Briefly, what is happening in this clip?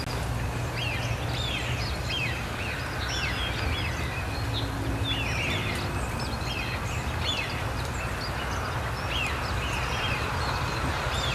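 Outdoor wetland ambience: a steady low rumble with many small birds calling and singing in the background.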